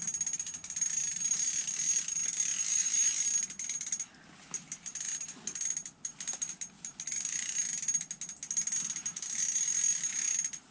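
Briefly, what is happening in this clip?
Spinning reel's drag ratcheting, with the reel being cranked, as a hooked smallmouth bass pulls line on light tackle: a fast run of fine clicks that stops and starts.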